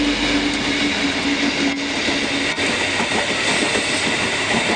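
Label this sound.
train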